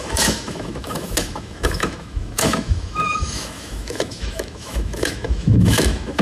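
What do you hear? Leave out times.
Plastic toy garbage truck being rolled across a wooden floor and its side-loader arm worked by hand: irregular plastic clicks, clacks and rattles, with a low rolling rumble from the wheels now and then.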